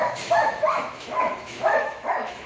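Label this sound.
dog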